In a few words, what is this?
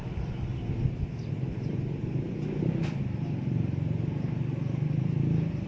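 traffic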